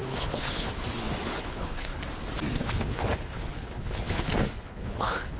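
Rustling and handling noise as tent fabric and bedding are pushed and moved about, over a steady low rumble, with faint voices now and then.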